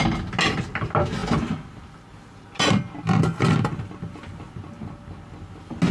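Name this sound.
serving utensils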